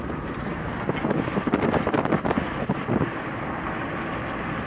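Wind buffeting the microphone over the steady rumble of a moving road vehicle, with the gusts loudest from about one to three seconds in.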